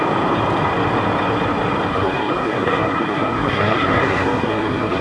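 Radio-controlled Mercedes-Benz Actros MP3 model dump truck running as it creeps across sand: a steady mechanical whine made of several held tones over a hiss.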